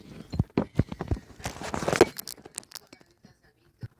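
A series of sharp knocks and bumps, then a brief rustle about two seconds in, followed by only a few faint ticks.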